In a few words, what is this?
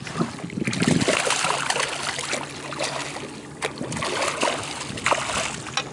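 fish splashing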